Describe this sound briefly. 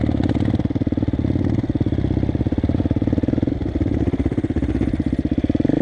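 KTM enduro dirt bike engine running at a low, steady pace while trail riding.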